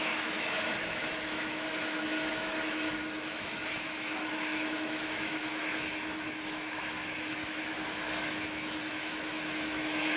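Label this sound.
jet engine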